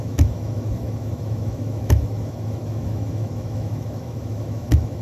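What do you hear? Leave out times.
Three sharp taps over a steady low hum.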